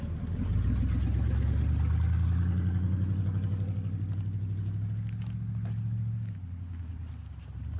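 Chevy Suburban engine pulling hard under steady throttle: a loud, steady low drone that builds about half a second in and drops off about six seconds in, with scattered knocks and rattles.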